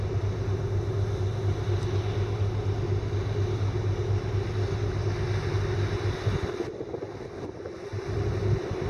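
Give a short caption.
Steady low drone of a ferry's engines and machinery on the open deck, under a constant rushing hiss.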